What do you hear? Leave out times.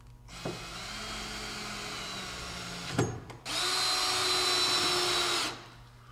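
Bosch cordless drill/driver driving a mounting screw for a metal switch box into the bed.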